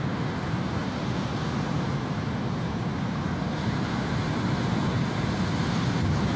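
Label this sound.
surf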